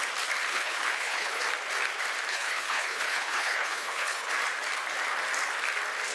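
Theatre audience applauding steadily: many hands clapping at once.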